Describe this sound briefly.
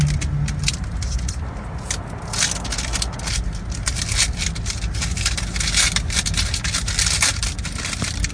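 Foil trading-card pack being torn open and handled, an irregular run of crinkles, crackles and tearing rustles.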